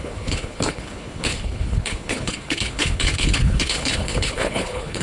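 Boots crunching on gravel: a quick, irregular run of small clicks and scuffs, busiest in the middle.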